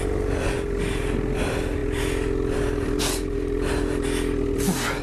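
Ski-Doo snowmobile's 850 two-stroke engine running at a steady pitch under throttle, with rushes of hiss coming about every half second.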